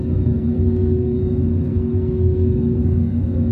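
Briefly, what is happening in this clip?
Steady cabin noise inside an Airbus A320neo on the ground: a constant low rumble of the engines at idle and the air system, with a steady hum over it.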